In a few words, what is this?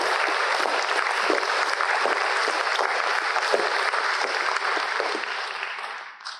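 applause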